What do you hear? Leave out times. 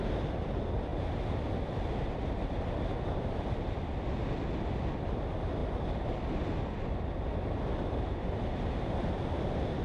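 Loud, steady wind rush buffeting the microphone of a camera riding along on a triathlon bike at descending speed, with a thin steady high tone running above it.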